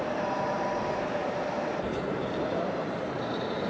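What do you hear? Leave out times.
Steady, loud exhibition-hall din: a continuous rumbling noise with faint high whines running through it and no distinct single event.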